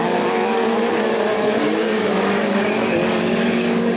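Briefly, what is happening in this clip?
Several dirt-track race car engines revving at once as the cars race past, their pitches rising and falling as they accelerate and shift.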